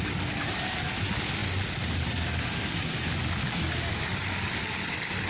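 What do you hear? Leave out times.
Water jets of a large tiered fountain splashing down into its basin.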